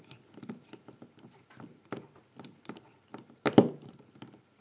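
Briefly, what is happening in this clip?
Small metallic clicks and scraping as a screwdriver turns a security screw into a brass padlock body and the lock is handled on a cloth.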